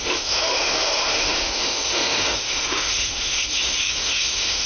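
Water jet from a garden hose's brass spray nozzle hissing steadily and spattering against a Turbo 400 automatic transmission case, rinsing off degreaser and grime.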